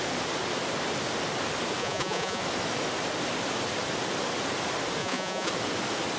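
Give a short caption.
Fast water rushing and splashing over boulders in a rocky stream's white-water rapids: a steady, unbroken rush.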